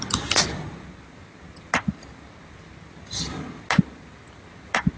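A handful of separate sharp clicks from a computer's keys or mouse buttons, roughly a second apart, against near silence.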